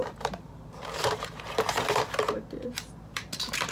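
Plastic false-eyelash cases and packs clicking and rattling against each other and the sides of a clear plastic storage drawer as it is tilted and handled, in a run of irregular clicks.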